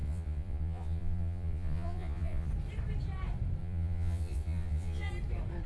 Xinyi District, Taipei - Chu-Kuang Express
from Taipei Station to Songshan Station, Train broadcast messages, Binaural recordings, Zoom H4n+ Soundman OKM II